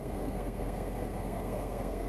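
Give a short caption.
ALCo RSD16 and EMD GR-12W diesel-electric locomotives working in tandem, their diesel engines running steadily under power, heard from the cab doorway of the moving lead unit.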